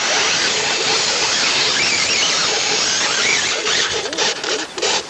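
Electric motor and gear train of a Losi RC rock crawler whining steadily as it crawls up rocks, with scattered clicks and knocks in the last two seconds.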